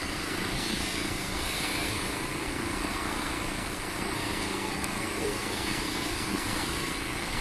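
Small quadcopter drone (DJI Mavic Mini) hovering, its propellers giving a steady hum with a couple of constant low tones, a little louder near the end.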